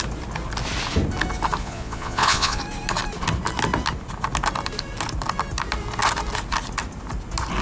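Irregular light clicks and taps of hands handling the switch box and routing its ground cable underneath it.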